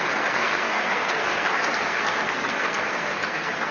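Audience applauding, gradually fading.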